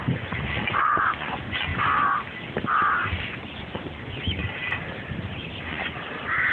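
A bird calling faintly: three short, harsh calls about a second apart, then one more near the end.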